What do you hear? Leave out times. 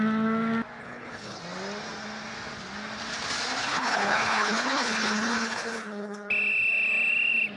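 Ford Fiesta R2 rally car's 1.6-litre four-cylinder engine revving hard on a gravel stage, the pitch climbing and dropping sharply with gear changes and lifts. Several passes are cut together, with gravel spray hissing under the engine.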